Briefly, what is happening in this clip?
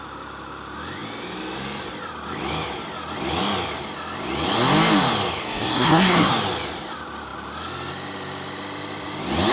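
2003 Triumph Tiger's three-cylinder engine idling.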